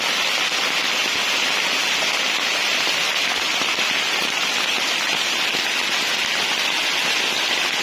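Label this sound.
rain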